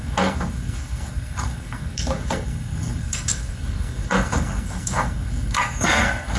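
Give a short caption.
Irregular small clicks and ticks of a screwdriver working the wiring terminal screws on a variable frequency drive (inverter), loosening them.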